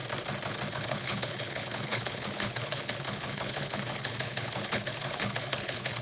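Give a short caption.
Teletype Model 15 typebar teleprinter printing a CP/M directory listing.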